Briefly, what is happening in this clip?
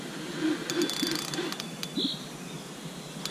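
Spinning reel on a carp rod.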